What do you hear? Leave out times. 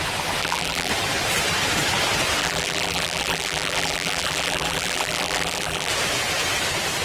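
Steady rushing hiss of strong wind blowing through the woods, with a few faint ticks scattered through it.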